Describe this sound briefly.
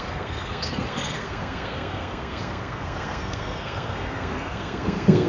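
Outdoor ambience.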